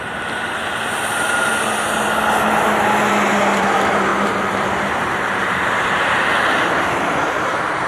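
Dassault Falcon 7X business jet's three Pratt & Whitney Canada PW307A turbofans at takeoff power as it rolls, lifts off and climbs away. The jet noise swells about half a second in, holds strongest through the middle and eases slightly near the end, with a steady low drone under it for most of that time.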